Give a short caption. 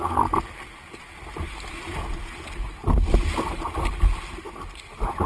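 Choppy sea water sloshing and splashing around a sea kayak moving through swell, with a low rumble underneath and irregular louder splashes.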